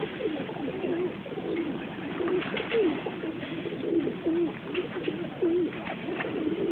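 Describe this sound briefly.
Serbian Highflyer pigeons cooing, several birds overlapping in a continuous low warbling, with a few sharp clicks scattered through.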